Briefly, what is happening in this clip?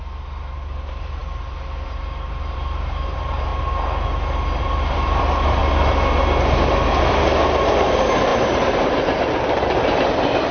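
ZSSK class 754 'Goggle' diesel locomotive hauling a local passenger train through the station without stopping. The engine's deep rumble and a steady whine grow louder as it approaches, the coaches pass with wheels clicking over rail joints, and the sound fades as the train draws away.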